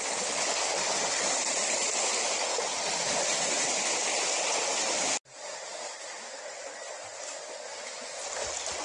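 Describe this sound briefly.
Small waves lapping and washing against a rocky shore of flat broken stones, a steady wash of water.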